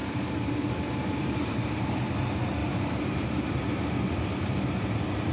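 Goodman gas furnace running with its burners lit and inducer motor going: a steady low rumble with a constant hum. The furnace is firing normally now that its failed control board, which was not sending 24 volts to the gas valve, has been replaced.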